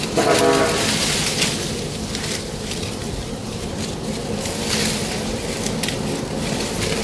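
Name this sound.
monkey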